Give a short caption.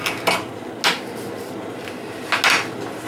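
A few short clacks and crinkles from a straightedge and plastic Monokote covering film being handled on a workbench while the film is measured and cut.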